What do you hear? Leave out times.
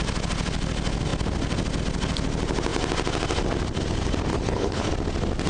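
Tandem-rotor helicopter flying low overhead with a water bucket on a long line, its rotors beating in a loud, rapid thudding over a steady turbine whine.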